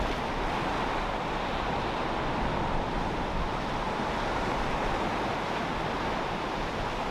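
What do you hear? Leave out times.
Gentle Caribbean surf washing onto a sand beach.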